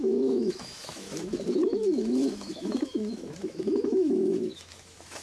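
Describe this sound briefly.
Pigeons cooing in repeated low, rising-and-falling phrases.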